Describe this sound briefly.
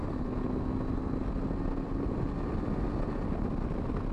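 KTM 390 Adventure's single-cylinder engine accelerating hard, upshifting with the quickshifter and no clutch.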